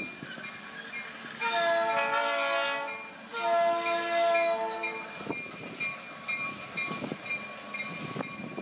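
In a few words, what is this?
train horn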